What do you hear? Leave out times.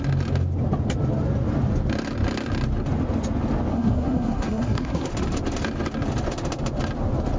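Steady engine and tyre noise inside a patrol car cruising at highway speed, with a low hum running under a wide rush of road noise.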